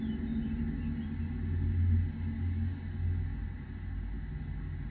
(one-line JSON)
{"title": "Praha, Bělohorská - unused trampole", "date": "2011-06-21 16:55:00", "description": "mic at different position", "latitude": "50.09", "longitude": "14.38", "altitude": "300", "timezone": "Europe/Prague"}